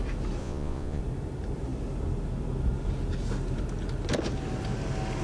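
Diesel pickup truck idling, a steady low rumble heard inside the cab. Near the end, a click and then the steady whine of a power window motor.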